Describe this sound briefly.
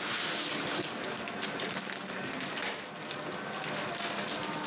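Cardboard box and foam packing rustling and scraping as hands lift a boxed fume extractor out.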